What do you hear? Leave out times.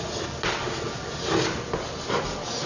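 Chalk writing on a chalkboard.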